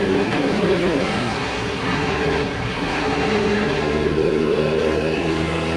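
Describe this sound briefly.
Truck engine pulling a loaded trailer on the road, accelerating and shifting up through the gears, its pitch climbing and dropping back several times.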